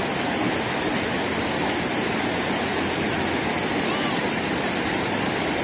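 Clear river water rushing steadily over rocks and boulders, an even, unbroken roar of rapids.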